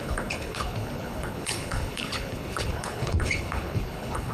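Table tennis rally: a celluloid ball clicking sharply off the bats and the table, a few hits a second at uneven intervals.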